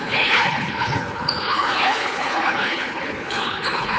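Volleyball rally in a gymnasium: a few sharp hits of the ball ring out amid players' calls and crowd voices, echoing in the large hall.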